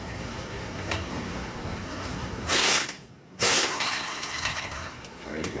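Pneumatic impact wrench loosening a wheel's lug nut: two short loud bursts about a second apart, the second trailing off in a falling whine as the tool spins down.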